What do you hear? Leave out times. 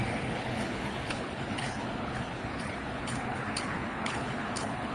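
Street traffic.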